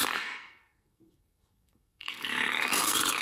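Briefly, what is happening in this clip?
Rubber balloon's neck sputtering as its pink slime filling and air are squeezed out onto slime in a bowl.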